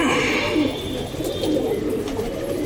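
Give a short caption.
Several domestic pigeons cooing continuously, their calls overlapping into a steady low warble. It is the courtship cooing of pigeons in breeding-season mood, puffing up and displaying.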